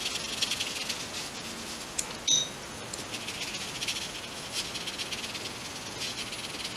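Paintbrush stroking watercolour paint across paper in faint, rough brushing strokes. A single short clink about two seconds in.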